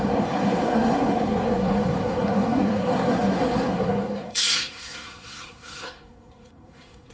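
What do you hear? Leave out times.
Pillar drill running with a steady motor hum and whine.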